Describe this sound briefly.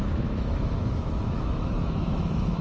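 Steady road noise from a car driving along: tyre rumble and engine hum.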